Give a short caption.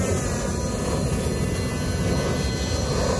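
Electric motor and caged air propeller of an RC rescue airboat whining steadily under power.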